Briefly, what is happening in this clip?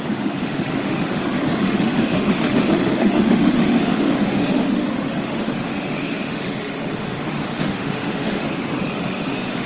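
Freight train of autorack cars rolling past at close range: steel wheels rumbling and clattering on the rails, swelling louder and easing off several times as the cars go by.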